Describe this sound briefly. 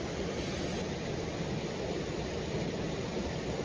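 Mountain stream running over rocks: a steady, unbroken rush of water.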